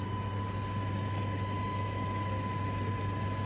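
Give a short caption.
Steady mechanical hum with a fan-like rush and a thin constant high tone.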